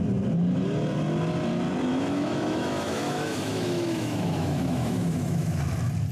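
Dodge Challenger T/A clone's V8 engine under hard acceleration on an autocross course, the revs rising and falling as the driver works the throttle, with a brief lift-off near the end as the car turns through the cones.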